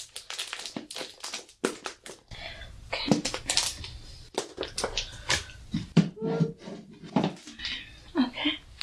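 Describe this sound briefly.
Close handling noises: crinkling and rustling as felting wool and its plastic-wrapped packet are pushed into a plastic storage box. Light clicks and knocks come as the box is handled and set down on a shelf.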